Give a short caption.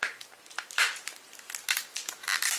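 Fingernail picking and peeling a shredding price sticker off a plastic Blu-ray case.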